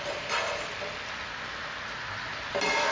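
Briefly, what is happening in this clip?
Cooked chicken sizzling in an electric skillet.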